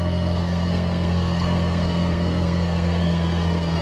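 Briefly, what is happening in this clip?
Suzuki GSX-S150's stock single-cylinder engine running at a steady cruise, heard from the rider's seat as an even drone.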